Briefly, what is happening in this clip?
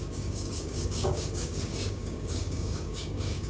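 Kitchen knife sawing through a soft homemade sesame hamburger bun.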